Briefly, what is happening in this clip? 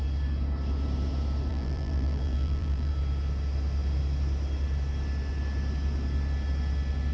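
Helicopter in cruising flight heard from inside the passenger cabin: a loud, steady, low drone of the rotor and turbine, with thin steady whines above it.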